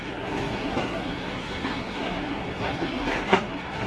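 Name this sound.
train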